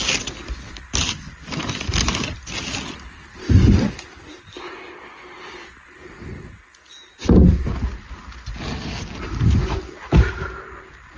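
Rummaging through a heap of junk by hand: rustling of cloth and plastic and scraping of objects, broken by a few knocks, the loudest a heavy thump about seven seconds in.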